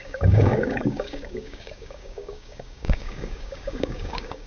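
Underwater sound heard through a submerged action camera: muffled gurgling and churning of water and air bubbles as a swimmer moves close by. There is a loud low swirl about half a second in that dies away over a second, and a single sharp knock about three seconds in.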